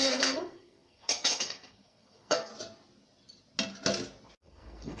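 A steel plate lid being set on an aluminium cooking pot, clanking against the rim three times with a short metallic ring each time, to cover the khichuri while it cooks.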